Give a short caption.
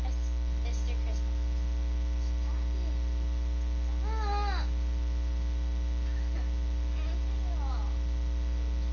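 Loud, steady electrical mains hum with evenly spaced overtones, the loudest thing throughout. A girl's voice comes through faintly a few times under it.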